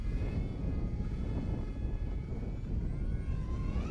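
Electric motor and propeller of an XK A1200 RC glider whining as it flies past, the pitch rising near the end as the throttle opens. Wind rumbles on the microphone underneath.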